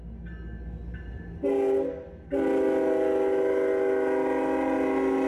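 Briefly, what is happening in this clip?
Diesel locomotive air horn blowing five blasts, long, short, long, short, long, each a loud, steady multi-note chord. A steady low train rumble runs underneath and carries on after the horn stops.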